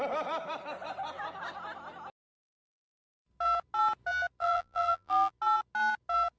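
Telephone keypad tones: about ten short two-tone beeps, about three a second, as when dialling a number, followed near the end by a loud steady dial tone. Before them comes a wavering vocal sound for about two seconds, then a short pause.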